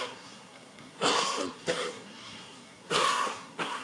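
A man coughing through a face mask, about five coughs in three short fits. The coughing is acted, to play a sick person.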